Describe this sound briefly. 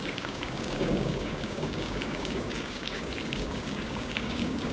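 Steady rain falling, a dense patter of drops.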